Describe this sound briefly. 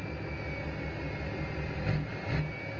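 Nissan Titan XD's 5.0-litre Cummins V8 turbo-diesel revved in place through a new 4-inch exhaust, with its emissions equipment deleted and the engine tuned.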